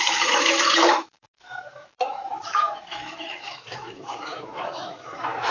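Water pouring into a stainless-steel kadhai onto a heap of sugar to make sugar syrup. The pour stops about half a second in, and faint splashing returns near the end.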